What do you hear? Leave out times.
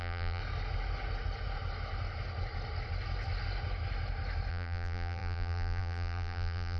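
Boat engine running steadily, a loud continuous drone with a deep low rumble underneath.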